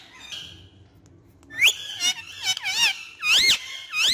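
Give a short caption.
Indian ringneck parakeet calling and chattering in bursts of short, sharp rising whistles and squawks.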